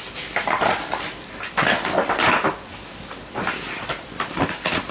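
Paper rustling as a child's picture book is handled, picked up and opened: a run of short rustles and scrapes, the loudest about two and a half seconds in.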